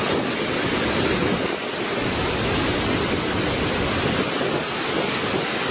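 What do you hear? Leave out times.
Steady, loud rush of a waterfall and a fast-flowing mountain stream.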